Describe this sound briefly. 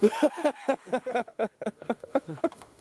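Men laughing in short, choppy bursts with a few brief clicks and knocks, and no clear words.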